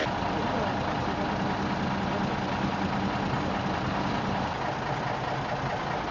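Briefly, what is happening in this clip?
Two-stroke chainsaw running and cutting through a spruce trunk.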